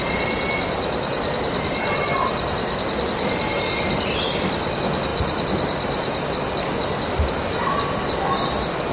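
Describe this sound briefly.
Steady chorus of crickets trilling, with a few faint, short bird chirps scattered through it.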